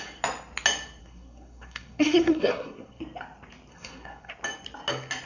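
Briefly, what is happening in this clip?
Spoons and chopsticks clinking and scraping against ceramic rice bowls and plates during a meal, in many short, irregular clicks.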